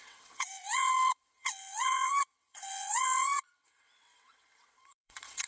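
Three loud, squealing wood duck calls in quick succession, each under a second long, every one rising in pitch and then holding.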